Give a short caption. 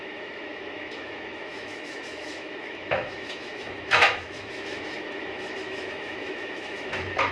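Aluminium motorbike wheel hub knocking and clinking against a basin and brush as it is turned and handled, about nine separate knocks over a steady background hum.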